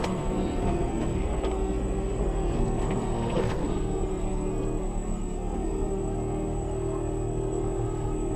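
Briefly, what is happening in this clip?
A car's engine and road noise recorded from inside the cabin by a dash-cam microphone, a steady rumble under a thin, steady high whine.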